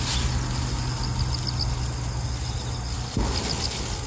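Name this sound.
insects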